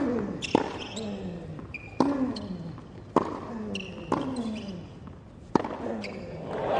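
A tennis rally on a hard court: about six sharp racket strikes on the ball, roughly a second apart, each followed by a player's short grunt, with rubber shoes squeaking on the court between shots. Crowd cheering and applause swell up near the end as the point finishes.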